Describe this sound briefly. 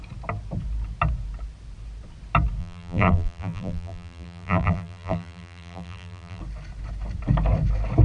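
Water sloshing against a fishing kayak's hull under a steady low rumble, with several sudden louder splashes and knocks.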